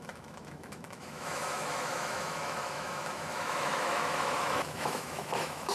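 Soy sauce sizzling as it is poured onto hot fried rice in a wok, the hiss starting about a second in and swelling. Near the end a metal wok spatula scrapes and knocks against the wok several times as the rice is stirred.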